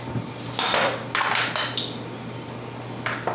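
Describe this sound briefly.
Metal measuring spoons on a ring clinking against each other and a small container while a quarter teaspoon of sugar is scooped out: a scattering of light, irregular clinks and taps, a few ringing briefly.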